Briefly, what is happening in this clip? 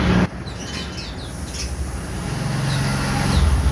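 House sparrows chirping.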